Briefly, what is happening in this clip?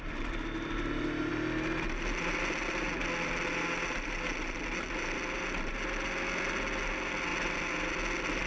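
Kawasaki ZX-10R's inline-four engine running at track speed under steady wind noise on the onboard microphone.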